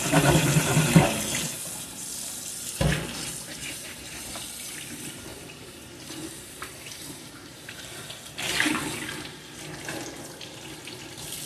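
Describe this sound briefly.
Kitchen faucet running into the sink while an item is washed under it.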